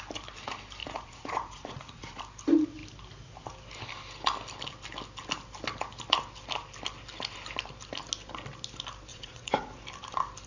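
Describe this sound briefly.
A dog eating chunks of canned wet dog food from a bowl: irregular wet chewing and licking, made up of many short clicks.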